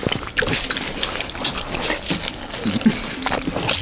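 Two people eating with their hands: wet chewing and lip smacks, with the squelch of fingers mixing soft khichuri, in short irregular clicks and squishes.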